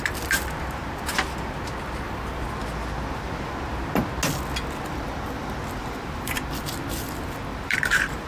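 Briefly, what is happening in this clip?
Sharp metallic clinks and knocks at irregular intervals, a dozen or so, as utensils strike the metal egg bread baking molds, over a steady low background noise.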